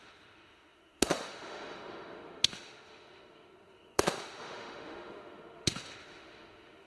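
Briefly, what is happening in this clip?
Multi-shot firework cake firing aerial shells one after another.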